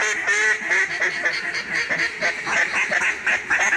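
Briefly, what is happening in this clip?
Several mallard duck calls blown together: a loud, continuous run of rapid quacks and feed chatter, with a few brief pauses.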